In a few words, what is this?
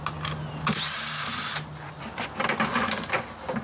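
cordless drill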